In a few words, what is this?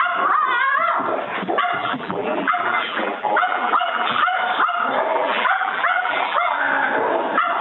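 dog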